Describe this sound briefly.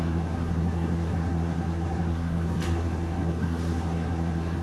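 Okuma Captain L-470 CNC lathe running a cycle, its spindle turning the chuck.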